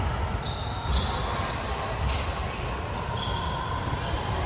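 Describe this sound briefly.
Echoing gym sound of a volleyball match: sneakers squeaking on the hardwood floor over a hum of voices, with a couple of sharp ball hits.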